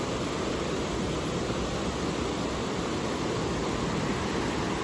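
River water rushing over boulders in a shallow rapid: a steady, even rush of white water.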